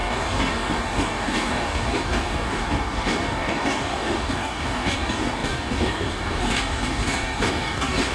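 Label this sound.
passenger train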